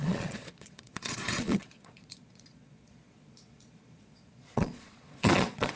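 Utility knife slicing through packing tape along a cardboard box's seam, in a few scraping strokes, then a pause. Near the end come a couple of short, sharp, louder cracks as the knife breaks.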